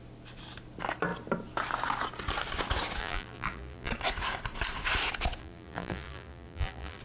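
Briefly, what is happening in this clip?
Knife unboxing packaging being handled.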